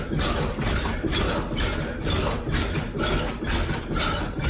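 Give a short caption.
Cellerciser mini-trampoline taking repeated landings from a person bouncing and twisting on it.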